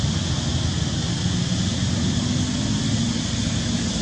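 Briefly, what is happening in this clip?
Steady rumble of road traffic under an even outdoor hiss.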